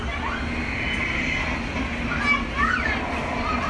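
Children's high voices calling out and squealing a few times, over a steady, loud background rumble with a constant low hum.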